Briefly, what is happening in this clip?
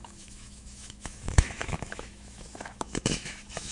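Hands crushing and crumbling blocks of powdery chalk: irregular crunches and crackles, with a soft rustle of powder between them and louder clusters of crunching now and then.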